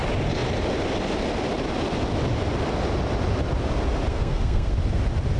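Surf: small waves breaking and washing up a sandy beach, with wind buffeting the microphone as a heavy low rumble.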